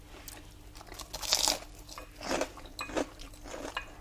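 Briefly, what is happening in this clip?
Mouth-close crunching and chewing of an oven-baked breaded nugget with a crisp panko-and-crisps coating: a few irregular crisp crunches.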